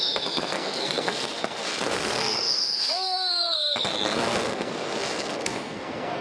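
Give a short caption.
Fireworks display going at full intensity: dense crackling and rapid bangs with many whistles, each falling in pitch, repeating over and over.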